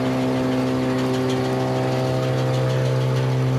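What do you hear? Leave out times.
Pull-out tissue paper machine running with a steady low motor hum and several held tones above it.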